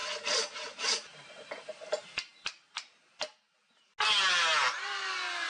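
A hand saw cutting a wooden knife-handle block held in a vise, about two to three strokes a second, tailing off into a few light knocks. Then, about two-thirds of the way in, an electric hand planer cuts in loudly, and its motor whine slowly falls in pitch.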